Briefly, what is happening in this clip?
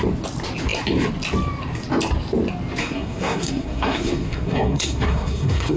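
Close-up mouth sounds of a person eating rice and kare-kare with the fingers: faint chewing and lip smacking, with scattered small clicks.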